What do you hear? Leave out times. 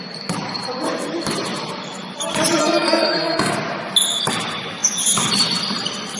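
Basketball bouncing on a gym court during a game: several irregular thuds, with players' voices calling out.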